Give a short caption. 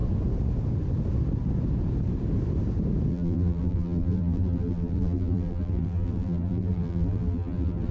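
Steady low rumble of a car on the move, tyre and wind noise, with a faint steady whine above it and no changes.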